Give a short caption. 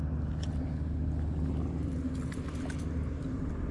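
A motor running steadily with a low, even hum.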